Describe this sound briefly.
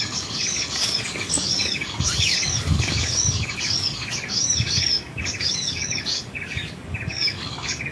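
Small songbirds chirping: a fast, busy run of short, high, arched notes repeated over and over, several calls overlapping.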